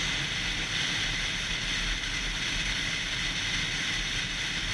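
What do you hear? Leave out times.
Yamaha YZF-R6 inline-four sport bike riding at speed, heard as a steady rush of wind over the camera's microphone with the engine underneath.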